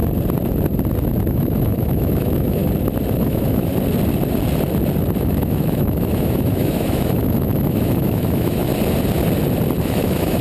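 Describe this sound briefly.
Steady, loud wind rumble on a camera mounted outside a Porsche 991 Carrera GTS at speed, with the car's flat-six engine and road noise mixed in.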